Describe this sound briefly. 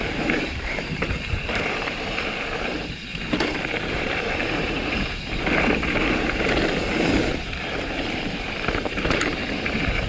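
Mountain bike descending a rough dirt trail: steady rolling and rattling noise of tyres, chain and frame, rising and dipping irregularly with the ground, with a few brief drops in level.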